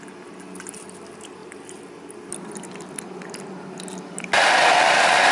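Small clicks and scrapes of smoothie ingredients being spooned and handled, then near the end a blender starts up loud for about a second and a half and cuts off abruptly.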